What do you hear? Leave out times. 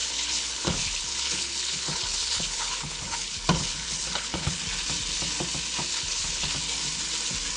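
Minced lean pork stir-frying in hot oil in a pan: a steady sizzle with irregular knocks and scrapes of the stirring utensil against the pan.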